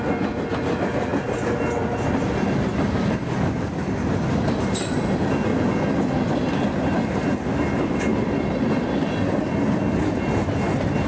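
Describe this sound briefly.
Norfolk Southern freight train passing close by.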